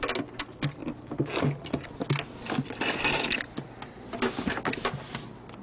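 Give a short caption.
Irregular clicks, knocks and light rattles as the wooden case and base of an antique hand-crank Singer Model 66K sewing machine are handled.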